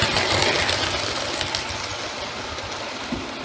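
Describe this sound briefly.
OO gauge model train running along the track past the camera.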